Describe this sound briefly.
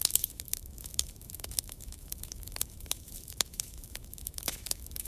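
Wood fire burning in a fireplace, crackling continuously with many irregular small snaps and pops over a steady low rumble.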